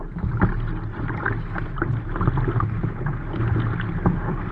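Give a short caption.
Sea water splashing and rushing along the hull of a Fenn Bluefin S surfski as it is paddled through choppy waves, with irregular splashes from the paddle blades striking the water.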